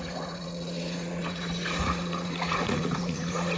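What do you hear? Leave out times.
Steady low electrical hum of a handheld electrofishing shocker.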